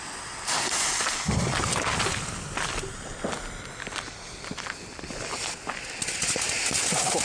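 Lesli Red Blink firework fountain: its lit fuse sputters with scattered crackles and ticks, then the fountain catches and starts spraying with a growing hiss near the end.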